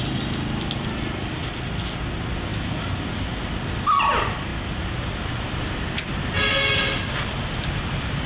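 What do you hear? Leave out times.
Steady low rumble of passing street traffic.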